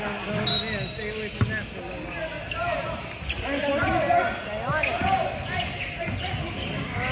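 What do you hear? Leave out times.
Basketball being dribbled on a hardwood gym floor, with sneakers squeaking as players run and cut, and indistinct voices calling out in a large echoing gym.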